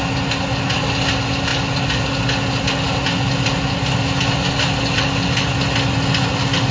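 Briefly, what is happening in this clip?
John Deere 9580 WTS combine harvester running while it cuts and threshes barley: a steady drone of diesel engine and threshing machinery with a constant hum, growing louder as it comes closer.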